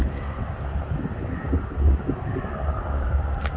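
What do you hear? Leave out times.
Wind buffeting the phone's microphone, a continuous low rumble.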